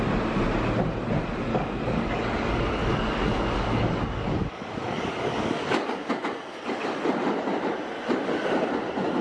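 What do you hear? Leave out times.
R160A New York City subway train pulling into the station and braking to a stop: loud, continuous rumble and rattle of wheels on rail, with high whining tones that shift in pitch in steps as it slows.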